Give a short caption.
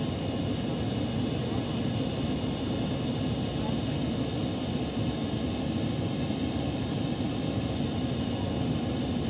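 Jet turbine noise: a steady high-pitched whine over a loud, even hiss and low rumble, unchanging throughout.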